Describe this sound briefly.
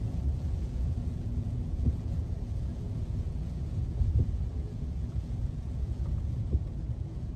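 Rain and tyre noise on a wet road heard inside a moving car's cabin: a steady low rumble.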